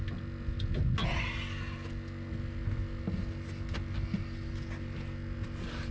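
A steady low hum with a few light knocks and clicks, and a brief rush of noise about a second in.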